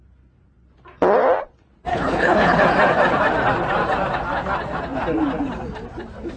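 A short, loud fart sound about a second in, followed by a person laughing for several seconds.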